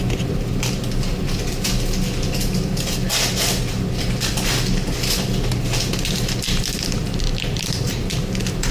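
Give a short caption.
Foil trading-card booster pack wrappers being torn open and crinkled in irregular bursts.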